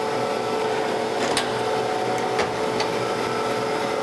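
Surface grinder running with the wheel spinning clear of the work while the table traverses: a steady, even hum with a few sharp clicks.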